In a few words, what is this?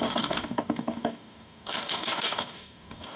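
typewriter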